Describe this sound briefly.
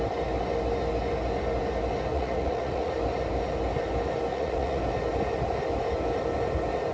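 Canadian Pacific diesel locomotives running with a steady, deep engine drone.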